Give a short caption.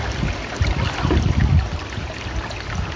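Shallow muddy creek water splashing and trickling around the tyres of an RC crawler as it drives through, with a few low bumps along the way.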